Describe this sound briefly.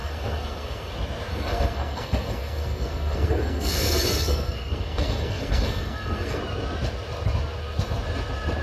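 Indian Railways passenger train running along the track, heard from aboard: a steady low rumble with wheels squealing in thin wavering tones and a few clanks over rail joints and points.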